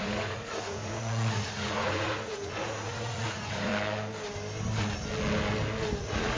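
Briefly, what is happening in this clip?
Align T-Rex 450 DFC electric RC helicopter with a longer tail boom flying: the whine of its rotor and motor rises and falls in pitch as it manoeuvres.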